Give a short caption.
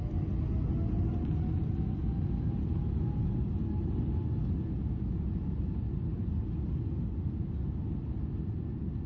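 Boeing 777-300ER's GE90 engines spooling up for takeoff, heard from inside the passenger cabin: a loud, steady rumble.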